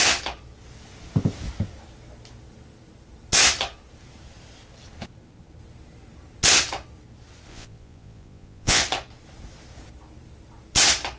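A Crosman American Classic multi-pump pellet pistol fired five times, two to three seconds apart, each shot a sharp crack. The pellets strike the plastic display window of a security control panel.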